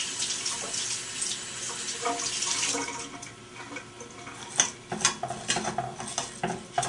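Kitchen faucet running water into the sink for about three and a half seconds. Then, about four and a half seconds in, a fork starts clinking and scraping against a metal saucepan as rice is stirred.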